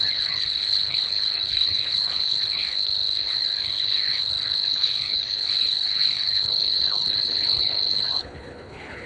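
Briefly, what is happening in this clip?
Savi's warbler singing its long, even reeling trill.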